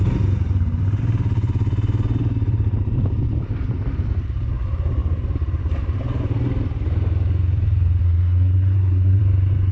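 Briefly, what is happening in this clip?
Royal Enfield Himalayan's single-cylinder engine running steadily while riding a rough dirt track, its note rising and falling a little. Scattered clatter and rattles come from the bike going over bumps.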